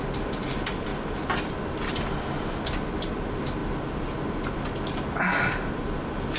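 Scissors working at stiff cardboard, making scattered small clicks and snips as they fail to cut through it. A louder brief scraping noise comes about five and a half seconds in.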